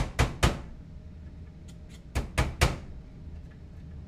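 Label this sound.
hammer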